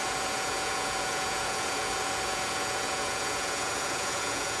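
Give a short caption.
16mm film projector running: a steady whir and hum with several constant high whining tones over an even hiss.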